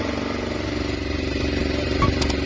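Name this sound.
boat engine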